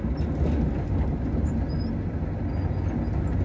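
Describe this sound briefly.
Motor vehicle driving slowly on a dirt road, heard from inside the cab: a steady low engine and road rumble with scattered small knocks and rattles from the rough surface.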